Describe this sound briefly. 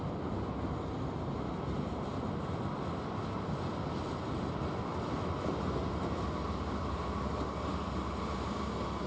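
Freight train passing close by: several Norfolk Southern diesel locomotives running, a steady low engine hum over the continuous rumble of wheels on rail.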